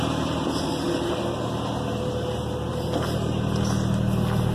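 2003 GMC Envoy's 4.2-litre six-cylinder engine idling steadily and smoothly, with no more miss now that a bad coil pack has been replaced.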